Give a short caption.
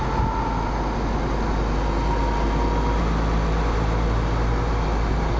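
MAN TGS 35.510 truck's diesel engine running as it drives, a steady heavy drone with a deep low rumble.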